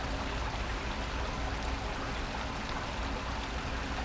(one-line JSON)
{"title": "竹圍, Tamsui Dist., New Taipei City - Next to the track", "date": "2012-04-19 20:01:00", "description": "Next track, Traveling by train, Water sound\nBinaural recordings\nSony PCM D50 + Soundman OKM II", "latitude": "25.14", "longitude": "121.46", "altitude": "5", "timezone": "Asia/Taipei"}